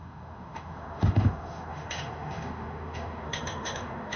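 A wrench clinking on the 8 mm end-cap bolts of a freshly repacked two-stroke dirt-bike silencer as they are snugged up, with one louder knock about a second in and a run of sharp metal clicks near the end.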